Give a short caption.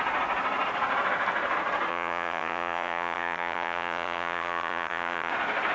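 Ex-LMS Jubilee 4-6-0 steam locomotive 45699 Galatea working flat out up a steep bank with the regulator fully open, its three-cylinder exhaust a loud, continuous chatter as it approaches.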